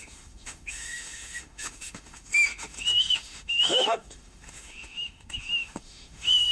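A whistle blown in a series of short blasts, about six, each held at one high pitch. There is a sharp click about two seconds in.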